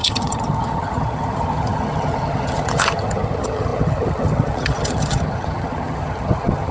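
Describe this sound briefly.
Steady low outdoor rumble with a few sharp cracks or clicks.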